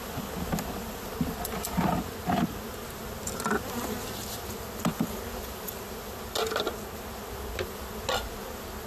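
Honeybees buzzing steadily around an open wooden hive box, with a handful of sharp clicks and knocks from frames and hive parts being handled; the loudest knock comes about six and a half seconds in.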